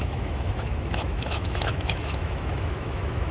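Crinkling and rustling of a foil-lined dehydrated-food pouch being handled. It gives scattered sharp crackles about a second in and again near the end, over a steady low rumble.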